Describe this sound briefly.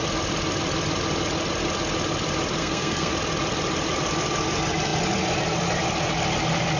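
Audi A3's 3.2-litre V6 engine idling steadily, with its PCV valve newly replaced.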